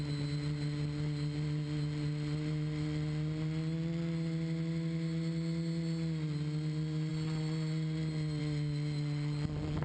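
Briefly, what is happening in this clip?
Motor of an FPV radio-controlled model running steadily, heard through its onboard camera, with one steady hum and overtones.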